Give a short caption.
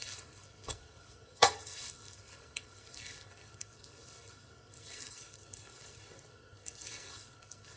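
Raw chicken mince being mixed with spices in a large metal pot, with soft squishing and scraping.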